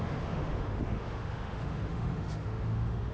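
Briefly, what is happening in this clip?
Steady city road traffic: cars and trucks driving past with engine hum and tyre noise on wet roads, several vehicles swelling and fading as they pass.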